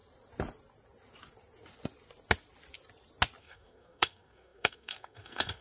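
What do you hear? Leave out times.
A steady, high-pitched insect chorus.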